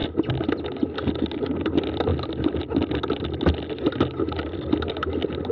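Mountain bike climbing a loose dirt trail, picked up by the rider's own camera: a steady rumble of knobby tyres on dirt and stones, shot through with many small rattles and clicks from the bike.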